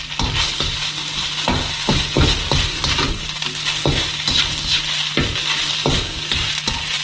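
Fried rice sizzling in a nonstick pan on a gas burner as a spatula stirs and scrapes it, with irregular sharp taps of the spatula against the pan about once a second.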